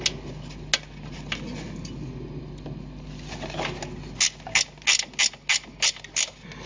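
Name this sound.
ratchet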